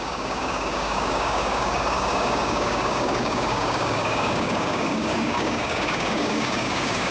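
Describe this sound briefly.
Great Western 56XX tank engine No. 5619 running into the station with its coaches, a steady rumble of locomotive and wheels on rail.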